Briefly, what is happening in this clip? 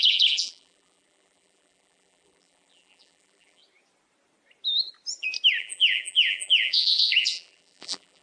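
Songbird singing in separate phrases: runs of repeated clear whistled notes and fast trills, with silent gaps between them.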